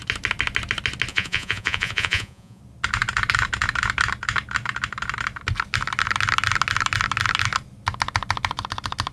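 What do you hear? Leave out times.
Typing on a 60% mechanical keyboard with lubed Gateron Yellow Milky linear switches, an aluminium plate and thin PBT keycaps: a fast, even stream of key clicks broken by a few short pauses.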